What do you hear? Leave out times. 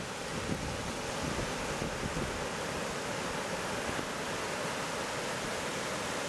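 Ocean surf breaking offshore and washing up a sandy beach, a steady roar of water noise, with wind buffeting the microphone.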